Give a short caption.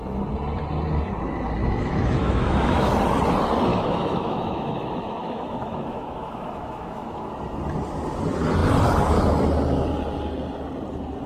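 Wind and road noise from a bicycle on the move, with motor vehicles passing close by: two loud swells that build and fade.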